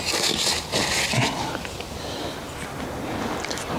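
Disposable gloves being peeled off the hands: a few short, faint crinkly snaps in the first second and a half. A faint steady hiss follows.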